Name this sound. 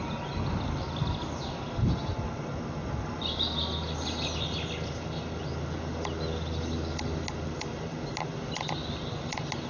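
bird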